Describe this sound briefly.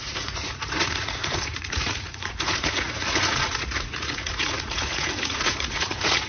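Small zip-top plastic bags of diamond painting drills crinkling and rustling as they are handled and picked up one after another, with irregular crackles throughout.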